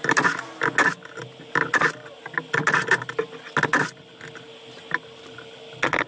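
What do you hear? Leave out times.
Cordless impact wrench run in short bursts to back out bolts from an outboard engine block, with metal parts clinking in between, over a faint steady hum.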